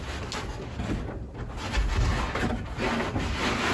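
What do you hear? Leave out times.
Wooden bed frame being slid forward across a pickup truck bed.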